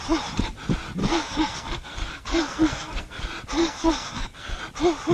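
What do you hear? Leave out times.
A runner's heavy, voiced breathing in a steady rhythm.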